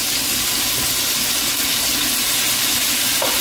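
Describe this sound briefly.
Thin-sliced steak sizzling in a frying pan on medium-high heat while a spatula stirs it, with occasional light clicks and scrapes of the spatula against the pan.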